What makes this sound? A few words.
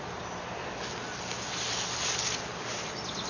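insect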